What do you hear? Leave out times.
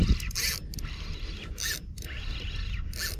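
Fishing reel being cranked to retrieve a lure, its gears whirring and clicking, with short hissing sounds coming and going over a low rumble.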